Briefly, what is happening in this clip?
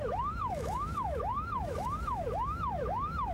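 Police car siren on yelp.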